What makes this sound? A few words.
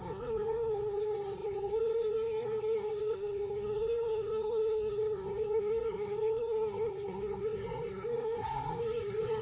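drone motors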